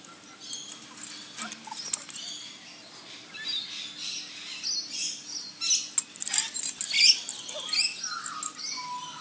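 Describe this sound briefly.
Small birds chirping off and on, mixed with scattered light scratches and clicks.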